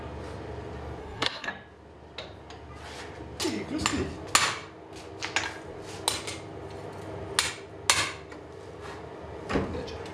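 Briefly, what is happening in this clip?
Light hammer blows on the forged steel cross as it is straightened back into line.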